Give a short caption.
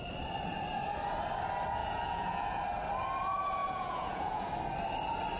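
Tunnel boring machine cutterhead grinding: a loud, steady rumbling noise with irregular, wavering high squeals over it.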